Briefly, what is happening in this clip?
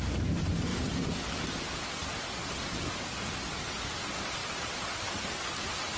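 Steady rain hissing.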